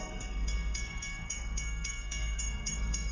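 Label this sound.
locomotive horn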